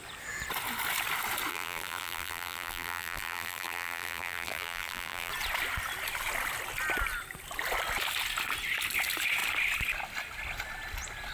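Shallow water splashing and sloshing, with a scatter of small splashes, as a bamboo-framed push net is shoved through a flooded rice paddy.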